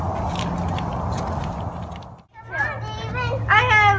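Steady background noise with a low hum, which drops out briefly just past two seconds. Children's voices chattering follow in the last second or so.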